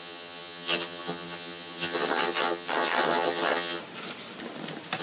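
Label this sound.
book pages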